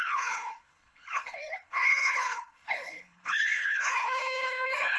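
Infant crying loudly in a string of high-pitched wails with short breaks between them, the longest near the end, while being given a baby massage.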